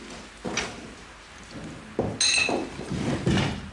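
Cutlery and tableware clinking at a dinner table: a handful of separate knocks and clinks, the loudest a ringing clink about two and a half seconds in.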